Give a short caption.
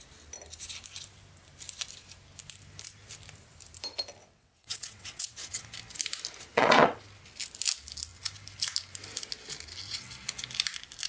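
Dry seed pods crackling and rustling as they are handled and broken open by hand, with seeds clicking into a small ceramic bowl.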